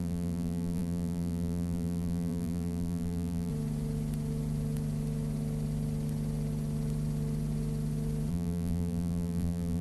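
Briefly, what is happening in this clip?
Steady hiss with a low electrical hum and a faint pulsing tone, and no other sound: the noise floor of a Super 8 cine film transfer.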